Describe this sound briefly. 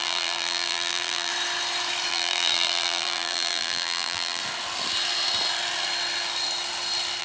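Small corded electric cutting tool running steadily as it cuts lavender stems: a constant motor hum with a high whine over a hiss.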